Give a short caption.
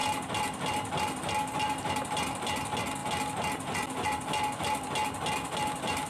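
Boat engine running steadily, with an even rhythmic chugging and a steady hum over it.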